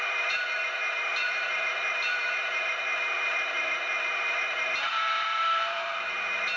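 Sound-equipped HO scale SD60M model diesel locomotive standing and playing its diesel engine sound through its small onboard speaker, a steady hum with a faint accent about once a second. The sound changes about five seconds in.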